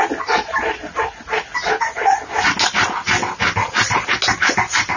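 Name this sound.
puppy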